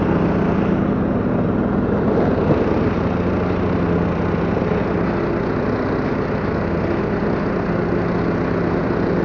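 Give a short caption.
Husqvarna LTH 174 lawn tractor's engine running at a steady pitch while mowing, together with the towed ATV flail mower cutting grass.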